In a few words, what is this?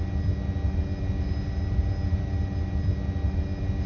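drone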